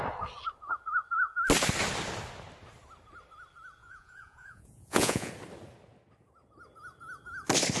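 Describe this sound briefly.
Large firecrackers exploding.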